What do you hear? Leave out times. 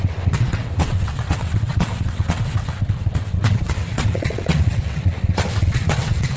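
Military heavy weapons firing in a sustained barrage during a live-fire exercise.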